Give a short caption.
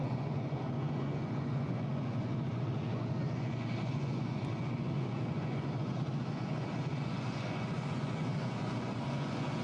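Diesel freight locomotives working a long train, their engines making a steady drone that holds throughout.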